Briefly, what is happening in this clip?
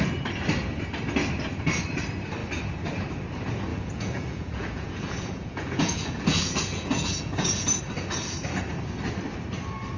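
Coal hopper cars of a freight train rolling past, a steady low rumble with wheels clicking and clacking over the rail joints.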